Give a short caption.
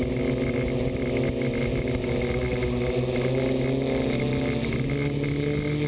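Electric motors and propellers of an RC multicopter, heard close from its own on-board camera: a steady loud hum whose pitch rises and falls a little as the craft manoeuvres.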